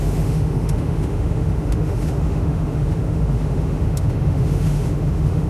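A car driving on a snow-covered highway, heard from inside the cabin: a steady low rumble of engine and tyres, with a few faint ticks.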